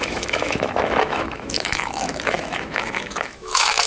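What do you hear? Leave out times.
Close-miked eating sounds.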